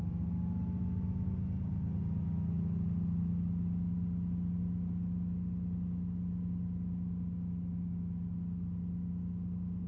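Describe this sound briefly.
1961 VW Kombi (Type 2 bus) rear air-cooled flat-four engine heard from inside the cab while driving.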